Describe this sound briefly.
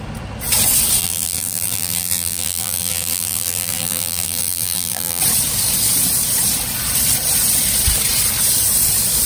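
A few sharp knocks of a knife and fish on a cutting board in a stainless steel sink.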